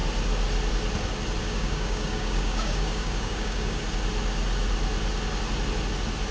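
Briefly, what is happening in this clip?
Steady low drone of a semi truck's idling diesel engine as heard inside the cab, with a few faint clicks scattered through it.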